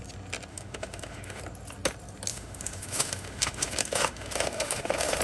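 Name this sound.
jewelry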